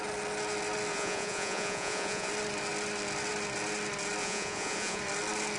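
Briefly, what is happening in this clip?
Countertop blender running steadily, pulping soaked egg-carton pieces in water into a grey slurry.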